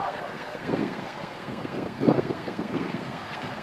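Wind noise on the microphone, coming in uneven gusts, with faint voices of people around.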